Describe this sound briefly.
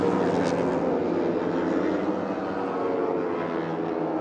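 Moto3 race bikes' single-cylinder four-stroke engines running at high revs in close company. Their pitch climbs through the gears and drops repeatedly.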